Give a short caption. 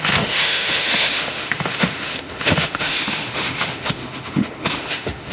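Velcro hook-and-loop strips on a fabric seat-back cover being ripped apart and fastened.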